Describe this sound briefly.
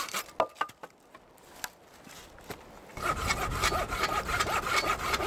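Hand saw cutting through wooden poles with steady, regular back-and-forth strokes: a long bout, a short pause.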